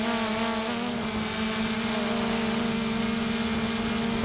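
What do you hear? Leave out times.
Multirotor drone's motors and propellers humming steadily, picked up by the onboard camera.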